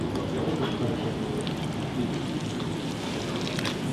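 Butter sizzling and crackling in a stainless steel frying pan, with scattered small clicks of metal tweezers against the pan.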